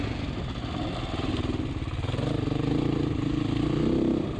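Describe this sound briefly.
Sherco SEF 450 single-cylinder four-stroke dirt-bike engine being ridden hard, revving up and easing off again and again as the throttle opens and closes.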